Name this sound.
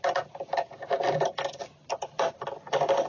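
speaker housing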